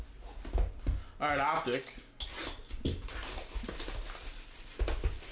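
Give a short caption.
Trading cards and a shrink-wrapped cardboard box of card packs being handled on a table: scattered taps and clicks.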